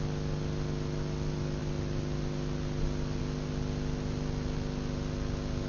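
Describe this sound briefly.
Steady hiss with a low electrical hum from an old videotape recording, with no live sound on the track.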